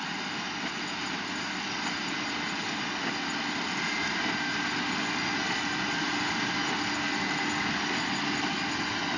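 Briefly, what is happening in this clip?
John Deere 6250R tractor's six-cylinder engine working under load while it pulls a Case IH LB436 HD large square baler baling straw, with the baler's mechanism running.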